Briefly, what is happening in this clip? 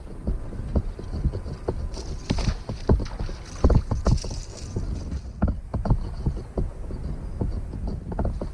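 Sounds aboard a fishing kayak: wind rumbling on the microphone, with many small clicks and knocks from the angler's tackle and movements on the hull.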